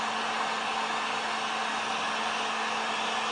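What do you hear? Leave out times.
Handheld electric heat gun switched on with a click.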